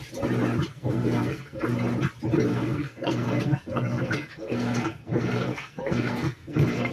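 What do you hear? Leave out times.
Whirlpool WTW4816 top-load washer in its rinse stage.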